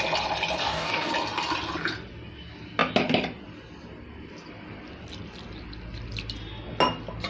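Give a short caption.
Spoon mixing a gram-flour, onion and spice pakoda mixture in a steel bowl.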